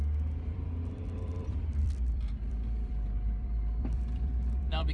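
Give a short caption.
Vehicle running down the road, heard from inside the cabin.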